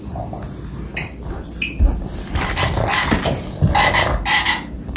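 Pug making short, breathy noises as it plays with a ball, with a knock about two seconds in and rustling of the dog beds and toys.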